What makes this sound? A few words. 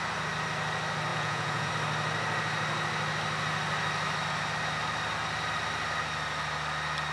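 motorcycle engine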